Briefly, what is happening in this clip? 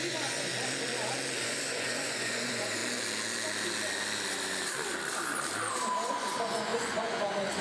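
Diesel pulling tractor on a full-power run.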